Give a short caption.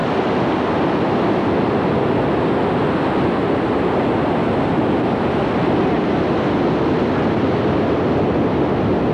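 Ocean surf breaking on a rocky shore, a steady, unbroken wash of noise.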